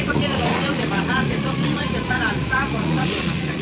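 People talking in Spanish, not clearly made out, over a steady low hum of street traffic.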